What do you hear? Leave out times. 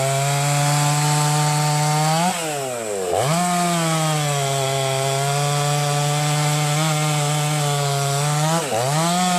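Husqvarna two-stroke chainsaw bucking logs into rounds. The engine pulls down to a lower, steady pitch under load in each of about five cuts and revs back up in between.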